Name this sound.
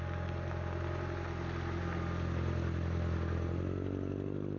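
car engine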